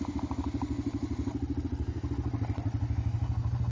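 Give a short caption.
Dirt bike engine running under varying throttle, its revs rising and falling several times as it rides over a forest trail, with a quick pulsing beat from the engine in the lower-rev stretches.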